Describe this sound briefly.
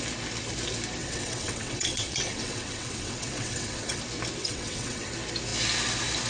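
Pre-minced garlic frying in hot olive oil in a nonstick skillet, a steady sizzle. A spoon clicks and taps against the pan as more garlic goes in, with a couple of sharp single knocks later on.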